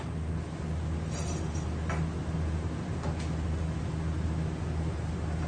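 A steady low machine hum, with a few light metal clicks and clinks as automatic-transmission parts are handled on a steel bench.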